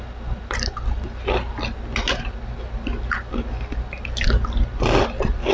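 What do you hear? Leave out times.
Crunching and chewing of pork chicharon (fried pork rinds): many crisp cracks in clusters.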